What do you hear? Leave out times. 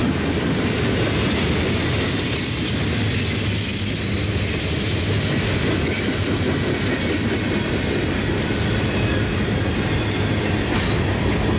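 Freight cars of a CSX freight train rolling past: boxcars, covered hoppers and tank cars, their steel wheels running on the rails in a steady rumble with faint thin squeals now and then.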